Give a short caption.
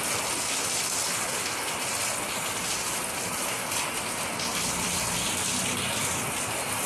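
Steady rain falling.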